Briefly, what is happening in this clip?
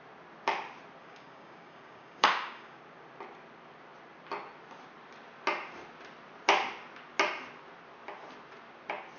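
A kitchen knife striking a wooden cutting board in single, deliberate cuts.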